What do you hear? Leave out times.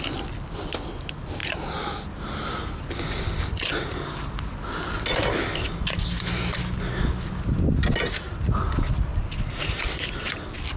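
Copper winding strips and scrap metal pieces from a transformer being pulled apart by hand and dropped onto a plastic truck-bed liner: irregular clinks, knocks and scrapes, with a few denser flurries of rattling.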